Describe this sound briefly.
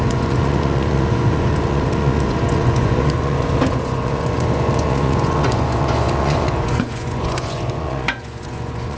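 Kitchen exhaust fan running loudly, a steady whirring wind noise with a constant hum.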